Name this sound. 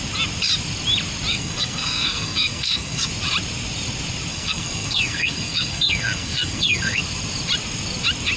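shrike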